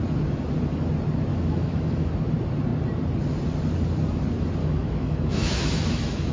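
Electric train noise at a railway terminus: a steady low hum, with a sudden burst of hiss about five and a half seconds in that lasts about a second.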